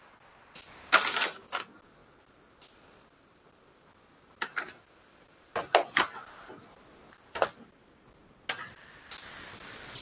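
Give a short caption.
Paper handling at a desk.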